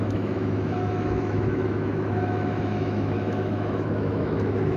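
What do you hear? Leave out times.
A boat's engine running steadily, a low, even hum that holds one pitch throughout.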